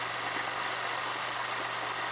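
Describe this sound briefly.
Film projector running an old film: a steady hiss with a low hum and a few faint crackles.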